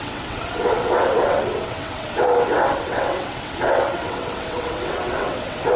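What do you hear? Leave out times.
A dog barking repeatedly, a dozen or so short barks in irregular runs, over the steady rush of a waterfall.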